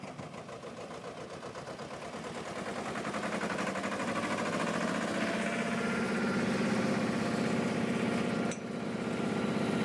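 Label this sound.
generator engine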